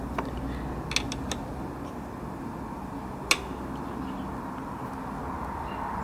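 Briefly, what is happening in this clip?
A few light metallic clicks of a hex key and fittings being worked on a Brompton's rear brake caliper nut.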